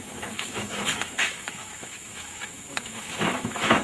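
Irregular scuffs, taps and knocks of a wooden crate being pushed and steadied on a pickup truck bed, with louder bursts about a second in and again near the end.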